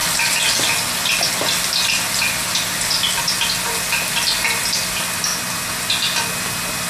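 Onion rings frying in hot cooking oil in a cast iron pot: a steady sizzle with many small, irregular crackles and pops, over a faint steady low hum.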